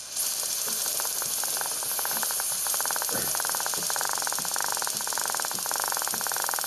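Aerosol chain lube spraying in a steady hiss onto a motorcycle drive chain as the rear wheel is turned, with the chain's links ticking rapidly past the nozzle. Both stop abruptly a little before the end.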